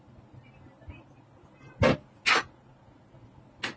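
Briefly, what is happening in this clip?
Short, sharp knocks and clatters of hard tools and mounting hardware being handled and set down on a cabinet top.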